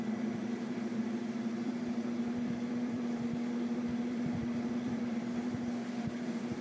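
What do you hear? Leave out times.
A steady mechanical hum with an even hiss under it.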